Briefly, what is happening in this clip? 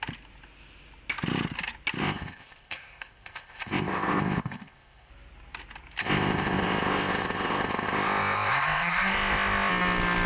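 Small two-stroke engine of a garden power tool: a few short sputters first.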